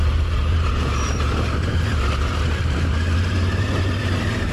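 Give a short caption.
Triumph Tiger 900 Rally Pro's inline three-cylinder engine running steadily under way, heard from the rider's seat, mixed with a hiss of wind and road noise.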